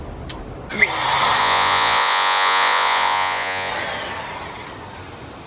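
Power drill boring a test hole into a wood board: the motor whines up about half a second in and runs steadily, then its whine falls as it winds down and the noise fades away over the last couple of seconds.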